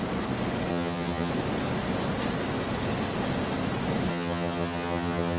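Staedtler Ergosoft colored pencil shading lightly on cardstock: a soft, steady scratching of the pencil lead on the paper.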